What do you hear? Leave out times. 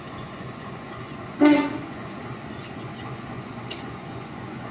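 CC 201 diesel-electric locomotive (a GE U18C) idling with a steady engine hum as it is turned on a turntable. Four sharp knocks sound over it.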